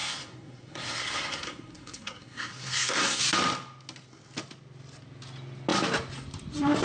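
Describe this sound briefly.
Aluminium channel frame and plywood panel being handled and fitted together, scraping and rattling on a tiled floor in short bursts, with a few sharp metallic knocks.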